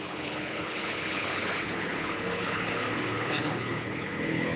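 Hiss from a CRT television's speaker, tuned to a weak, snowy channel, with faint programme sound mixed in. It grows steadily louder as the set comes on.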